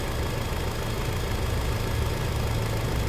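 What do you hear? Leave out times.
Honda Accord's 2.4 L four-cylinder engine idling steadily, heard under the open hood. The AC is switched on but the compressor is not engaging.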